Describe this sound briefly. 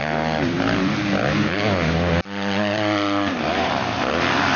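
Kawasaki motocross bike's engine revving hard and dropping back again and again as it is ridden round a dirt track, its pitch climbing and falling with each throttle change. The sound breaks off sharply a few times.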